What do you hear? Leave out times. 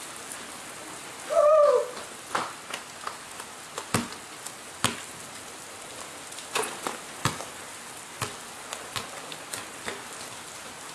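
Heavy rain falling steadily, with scattered sharp taps and drips throughout.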